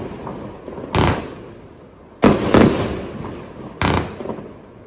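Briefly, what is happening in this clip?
Proud Mary 134-shot fireworks cake firing.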